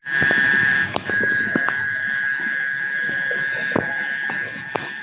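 Insects trilling steadily in two high-pitched bands, with a brief dropout less than half a second in and a few sharp clicks scattered through.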